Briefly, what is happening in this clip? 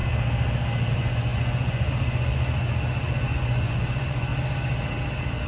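EMD F59PHI diesel locomotive, with its 12-cylinder EMD 710 engine, running under power as it shoves a Coaster commuter train away. It gives a steady low engine drone that slowly fades.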